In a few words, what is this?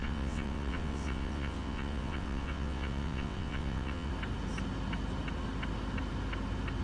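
car indicator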